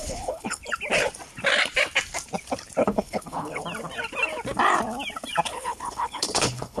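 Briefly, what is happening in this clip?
Flock of hens and roosters clucking as they forage, over a run of short taps and rustles from scratching and pecking in dry leaves and straw.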